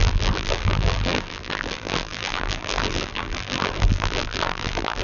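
Footsteps crunching on a gravel dirt road at a regular walking pace, with wind rumbling on the microphone.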